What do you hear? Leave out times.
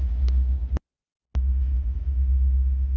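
Hyundai Sonata's 2.4-litre four-cylinder engine idling as a steady low rumble, heard close to the dual exhaust.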